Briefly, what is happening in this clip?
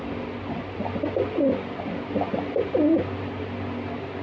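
A pigeon cooing in three short bouts, over a steady low hum.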